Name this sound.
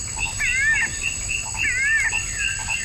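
animal calls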